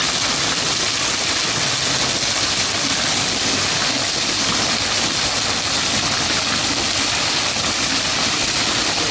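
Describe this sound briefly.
Public fountain's vertical water jets splashing steadily down into stone basins: an unbroken hiss of falling spray and water.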